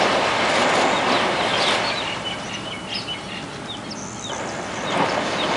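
African elephants splashing in a shallow, muddy waterhole, the splashing swelling in the first couple of seconds and again near the end. Short, high bird chirps come over it.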